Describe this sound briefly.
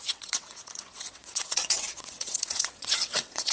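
Surprise egg's wrapper being torn open and crinkled by hand.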